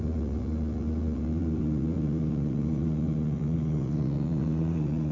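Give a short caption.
Propeller airplane's engine and propeller droning steadily, heard from inside the cabin: a loud, even low hum made of several held notes.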